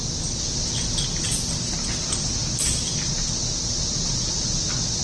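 Small dogs playing and tussling on a fleece bed: scattered light clicks and taps, one sharper click about two and a half seconds in, over a steady high hiss.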